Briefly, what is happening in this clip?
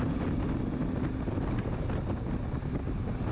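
Wind buffeting the microphone over the steady running of a Kawasaki VN2000's V-twin engine while the motorcycle cruises at highway speed.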